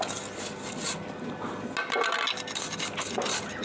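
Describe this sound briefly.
A stiff plastic-bristle hand brush scrubbing and flicking dust off an air pump's plastic housing and filter pad, in quick, irregular scratchy strokes with light clattering knocks.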